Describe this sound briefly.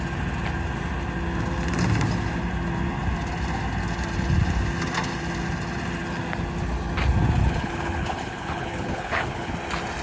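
Skid steer and its hydraulically driven weed-cutting attachment running steadily, swelling now and then as it works through the weeds. Sharp cracks and snaps come as dry weeds and debris are shredded.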